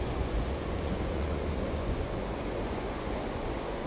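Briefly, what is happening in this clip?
Wind buffeting the microphone: a steady rushing noise with a low, fluctuating rumble.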